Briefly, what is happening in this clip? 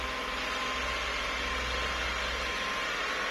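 Diesel engine of a loaded dump truck running steadily under load as it climbs a muddy dirt track.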